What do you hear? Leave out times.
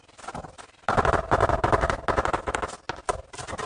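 Steel trowel scraping and clicking against the back of a ceramic tile as tile adhesive is spread on it.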